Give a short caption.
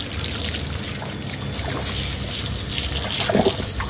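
Water running from a garden hose, spraying and splashing onto a soapy rug as it is rinsed.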